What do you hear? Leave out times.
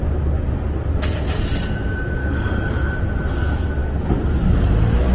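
Kumamoto City Tram type 1200 streetcar starting off in street traffic, over a steady low rumble.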